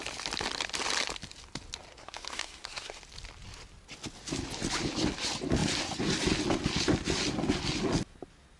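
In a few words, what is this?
rustling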